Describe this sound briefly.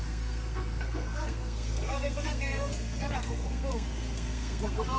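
Diesel engine of a Foton crawler excavator running with a steady low drone.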